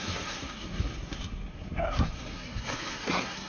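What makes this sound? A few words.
water splash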